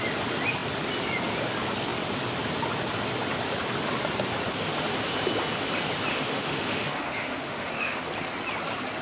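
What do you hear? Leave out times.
A rocky forest river running steadily over stones, with a small waterfall's continuous rush.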